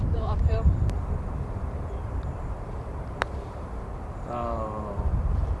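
A putter striking a golf ball: one sharp click about halfway through, over a steady low rumble. A voice calls out briefly near the end.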